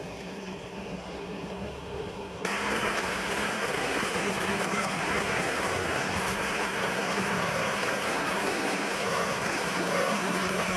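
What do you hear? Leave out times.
Welding-shop work in several cut segments.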